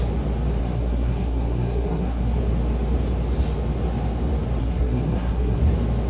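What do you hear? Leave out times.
Hankyu Takarazuka Line electric train heard from inside the car as it pulls away: a steady low hum.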